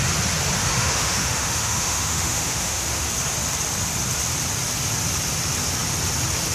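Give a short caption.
Embraer ERJ-175's two General Electric CF34-8E5 turbofan engines at takeoff power, a steady jet noise that fades slowly as the airliner climbs away.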